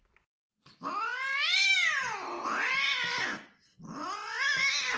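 Domestic cat yowling in two long drawn-out calls: the first rises and then falls in pitch, and the second, about four seconds in, wavers up and down.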